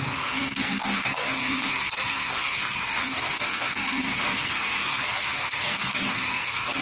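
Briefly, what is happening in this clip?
Eating sounds from hand-eating: chewing and fingers picking at rice and crisp food on a plastic-covered table.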